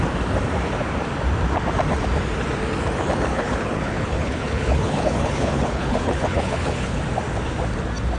Peak traffic rhythms, BauAs Otto-Braun-Str., Berlin, Germany - Rush hour traffic rhythms, ticking lights, tyres on rails
One of the busiest corners in Berlin. Trams rumble and clatter heavily across steel rails, tyres flap rhythmically over the tram tracks, cyclists pass in droves, pedestrians wait patiently. All movements are controlled by the lights that tick, red, yellow, green, directions, speeds and timings. It looks fluid, but is very disciplined. Almost everyone does exactly as expected. Impressive social/cultural agreement found less in other cities.